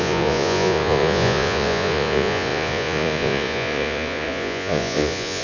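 Seibu Shinjuku Line electric express train pulling away from the platform: the motor whine is still climbing in pitch at the start, then the cars run past with a steady rumble of wheels on rails that slowly fades.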